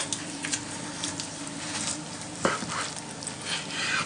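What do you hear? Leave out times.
Kitchen knife sawing through a roast leg of lamb wrapped in dried, browned caul fat on a wooden board: soft crackly cuts.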